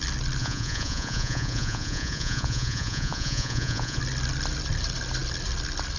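Spinning reel being cranked to retrieve line: a steady gear whir with a light tick repeating about every two-thirds of a second, the whir stopping about five seconds in.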